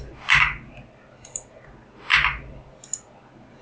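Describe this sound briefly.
Computer mouse clicks: a scatter of light clicks.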